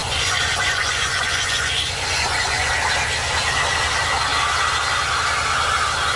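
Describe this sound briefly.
Jasic Cut 45 air plasma cutter on a CNC table cutting sheet metal: a steady, loud hissing screech from the arc, its tone shifting slightly as the torch travels along the cut.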